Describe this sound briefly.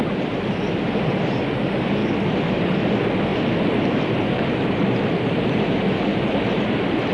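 Steady rushing of a fast-flowing, flooded river.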